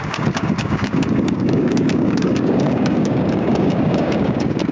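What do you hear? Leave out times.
Horse's hooves clip-clopping fast on a paved road as it trots pulling a two-wheeled tanga cart.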